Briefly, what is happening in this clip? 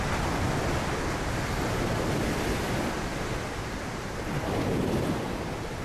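Ocean surf: heavy waves breaking and washing, with some wind on the microphone. The sound swells and eases a few times.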